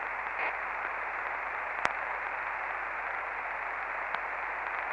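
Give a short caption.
Steady static hiss from a CB radio receiver on 27.555 MHz while no station is talking, with a few faint clicks.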